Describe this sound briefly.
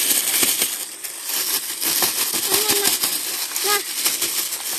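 Crinkling and scattered crackles of something being handled as food is got ready for a pet monkey.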